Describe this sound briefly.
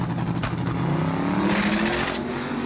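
Twin-turbo Pontiac GTO V8 idling.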